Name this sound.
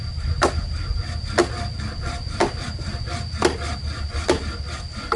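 wood striking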